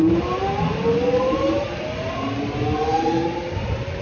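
Alstom X'Trapolis 100 electric train's traction motors whining as it pulls away, several tones rising slowly and steadily in pitch as it gathers speed. The whine starts climbing a moment in and fades as the train draws away.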